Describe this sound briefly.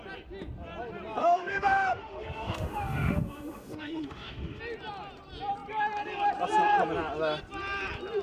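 Overlapping shouted calls from men's voices across a rugby pitch, none of the words clear.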